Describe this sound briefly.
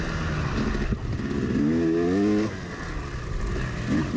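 Yamaha YZ dirt bike engine under hard riding, revving up and dropping back about a dozen times as the rider accelerates and shifts.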